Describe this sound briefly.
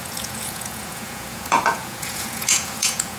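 Metal fork stirring pancake batter in a glass bowl, its tines clicking against the glass.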